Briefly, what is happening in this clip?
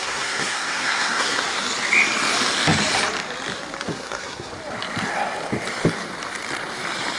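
Outdoor rink hockey play: skate blades scraping on the ice, with occasional sharp clacks of sticks and puck, and players shouting indistinctly across the rink.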